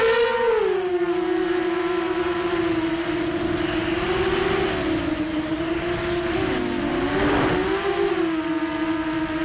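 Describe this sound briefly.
Brushless motors and propellers of a ZMR250 racing quadcopter with BE1806 motors, heard from the onboard camera: a steady whine whose pitch rises and falls with the throttle.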